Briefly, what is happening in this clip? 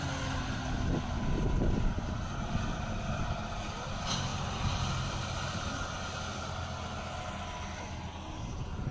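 John Deere tractor's diesel engine running hard and steady while the tractor is stuck in deep mud.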